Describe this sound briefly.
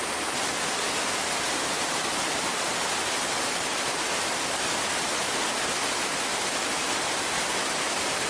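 A waterfall's steady rush of falling water, even in level, more hiss than low rumble.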